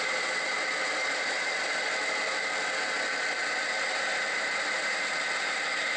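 Benchtop 9x20 CNC metal lathe cutting the face of a cast-iron backing plate with a carbide insert: a steady whir of the spindle and drive with the scratchy hiss of the tool on the cast iron, and a steady high whine over it.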